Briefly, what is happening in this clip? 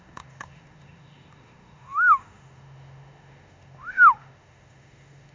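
Clear, high whistling: two short rising-and-falling notes.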